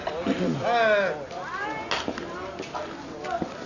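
Loud shouted calls from players on a softball field in the first second and a half, then a single sharp crack about two seconds in.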